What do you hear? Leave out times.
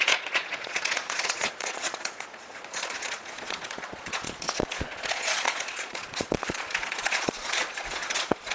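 Gift wrapping paper crinkling and tearing as a present is unwrapped by hand.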